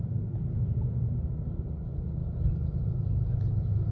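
Low, steady rumble of a CSX rail vehicle approaching along the track.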